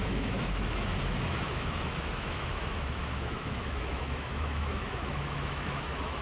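Steady city traffic noise: a continuous rumble and hiss of cars and other vehicles on a busy multi-lane road.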